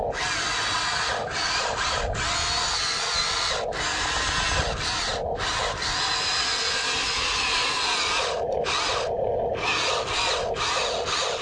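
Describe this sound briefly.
Electric gear motors of a Huina RC excavator whining as it swings, moves its arm and drives on its tracks. The whine shifts in pitch and cuts in and out many times.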